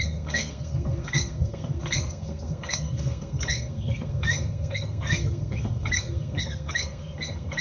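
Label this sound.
potter's wheel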